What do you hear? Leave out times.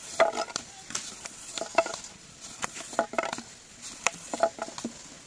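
A long thin wooden rolling pin knocking and clacking on a wooden board as dough is rolled out into a thin sheet, in short irregular strokes.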